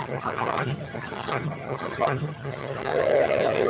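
Voices talking on a stage, over sharp thumps that come about every three-quarters of a second, four in a row, before a voice carries on alone near the end.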